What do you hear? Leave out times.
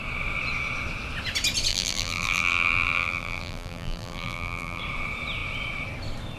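Frogs calling.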